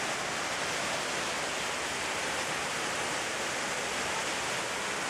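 Steady rush of water from the 9/11 Memorial reflecting pool's waterfalls: thin sheets of water falling continuously down the granite walls into the square basin.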